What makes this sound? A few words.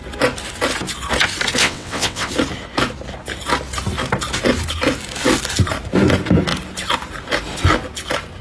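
ice chewing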